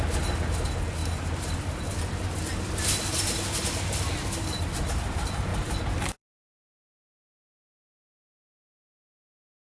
Albert Park
This is the sound of a metal fence clanging against its metal frame because of the wind .........
Auckland, New Zealand